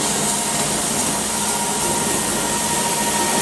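Carpet-cleaning extraction wand running under suction as it is drawn across carpet: a steady rush of vacuum airflow with a faint steady whine.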